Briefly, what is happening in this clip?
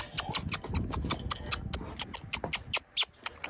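Horse's hooves clopping on a concrete wash-rack floor as it is led out at a walk.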